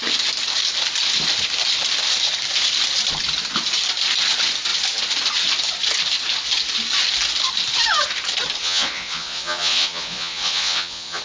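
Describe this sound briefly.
Young Labrador retriever puppies squeaking and whimpering as they wrestle.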